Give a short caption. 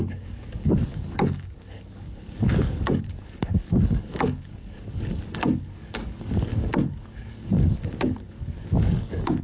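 Axe slash-scoring a log.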